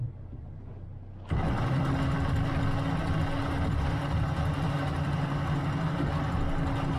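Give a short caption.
A motor aboard a small boat runs steadily with a rapid mechanical clatter.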